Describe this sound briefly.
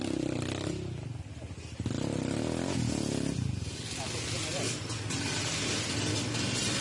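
Dirt bike engine running at varying revs.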